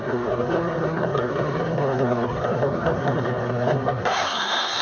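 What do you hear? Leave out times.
A few handling knocks.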